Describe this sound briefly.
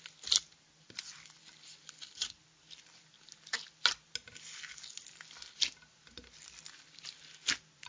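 Clear slime being kneaded and stretched by hand, with glitter and crushed eyeshadow worked into it: irregular wet pops, clicks and crackles.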